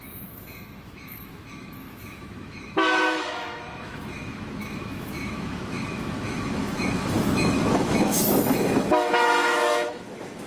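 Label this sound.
freight train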